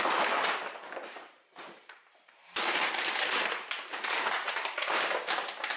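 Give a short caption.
Plastic shopping bags and plastic-wrapped food packs rustling and crinkling as groceries are unpacked onto a table, in three long stretches of handling.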